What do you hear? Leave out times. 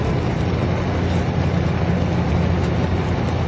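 Steady low hum with an even hiss over it from a frying pan of water and noodles heating on an electric cooktop, with a few light clicks of wooden chopsticks against the pan.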